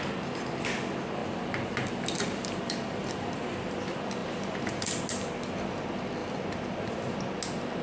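Small plastic clicks and taps as a photocopier drum is handled and seated into the plastic housing of a Kyocera DK-5140 drum unit, over a steady background noise. The sharpest clicks come as a quick pair a little past the middle, with another near the end.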